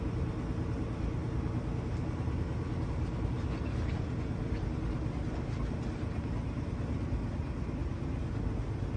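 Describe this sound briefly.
Semi truck's engine and tyres rumbling steadily, heard from inside the cab as it rolls along a gravel road.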